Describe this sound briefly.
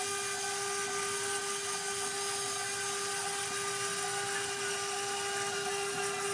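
6090 CNC router's spindle running at high speed with a steady high whine while its small engraving bit cuts lettering into an MDF board.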